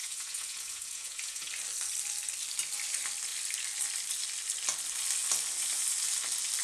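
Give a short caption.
Rohu fish pieces shallow-frying in a little hot oil in a metal kadai, with a steady sizzle. A spatula turns the pieces, with a few sharp taps against the pan.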